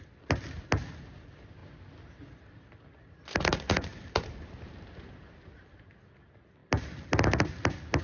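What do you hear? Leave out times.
Aerial firework shells bursting overhead in irregular single bangs, with a rumbling echo between them.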